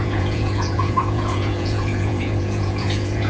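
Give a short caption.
Aquarium air pump humming steadily while air bubbles from a sponge filter gurgle and pop at the water surface in an irregular crackle.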